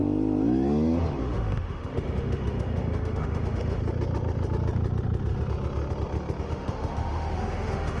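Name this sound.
motorcycle engine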